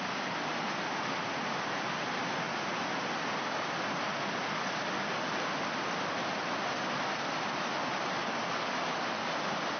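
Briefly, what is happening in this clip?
Mountain river in spate rushing over rocks in white-water rapids, a steady rush of water; the river is swollen from heavy recent rain.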